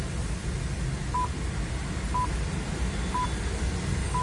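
Radio top-of-the-hour time signal: short high beeps, one a second, four of them here, over a steady low rumble in a car cabin.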